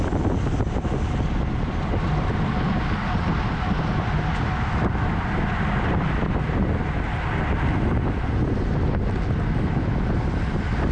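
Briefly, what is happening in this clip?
Steady wind rushing over the microphone of a camera riding on a racing bicycle at race speed.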